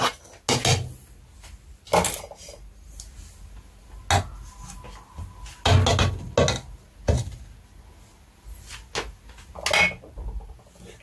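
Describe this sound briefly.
Scattered sharp knocks and short scrapes of a metal spoon and plate against a non-stick cooking pot as half-cooked rice is tipped in and spread out.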